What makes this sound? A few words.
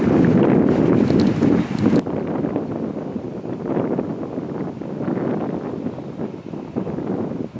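wind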